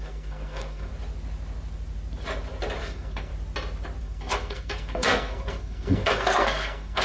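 Plastic clips and aluminium LED backlight strips being pried off and handled on a TV's sheet-metal back panel: scattered clicks, scrapes and clatters, loudest about five seconds in and in a quick cluster just after.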